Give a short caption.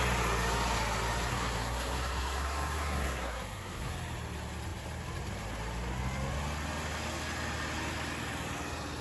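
Kubota tractor diesel engines working a field under load, one passing close by.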